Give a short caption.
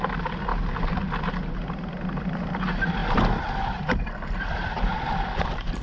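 Mountain bike ridden fast on dirt singletrack: a steady rumble and rattle of tyres and bike over the trail, with a few sharp knocks along the way.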